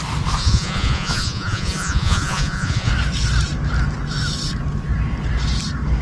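Birds calling: a quick run of about ten short repeated notes, about four a second, in the middle, with scattered higher chirps throughout, over a steady low rumble.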